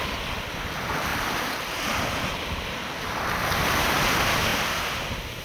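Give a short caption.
Ocean waves washing on a shore.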